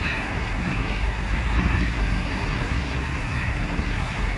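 Steady low outdoor rumble of background noise, even throughout.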